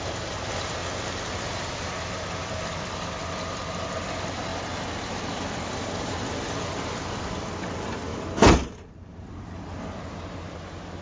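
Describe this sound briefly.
Dodge Ram 2500 engine idling steadily with the hood open.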